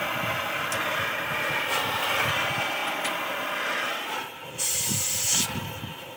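LPG-oxygen cutting torch running with a steady hiss as it cuts steel, cutting back about four and a half seconds in. A brief, high gas hiss about a second long follows.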